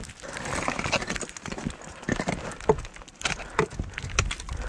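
Ice axe picks striking the ice of a frozen waterfall: a series of irregular sharp knocks, about eight in five seconds.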